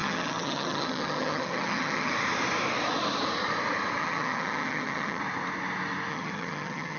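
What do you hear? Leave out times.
Motor vehicles on a highway: engines running steadily over tyre and road noise.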